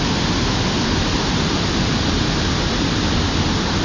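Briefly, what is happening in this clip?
Steady rush of a mountain stream flowing hard, an even hiss of water.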